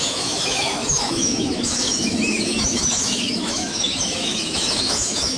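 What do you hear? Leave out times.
A dense chorus of many aviary birds, among them parrots, chirping and squawking.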